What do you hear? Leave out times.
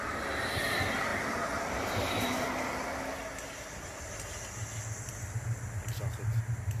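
CAF Urbos 100 tram running.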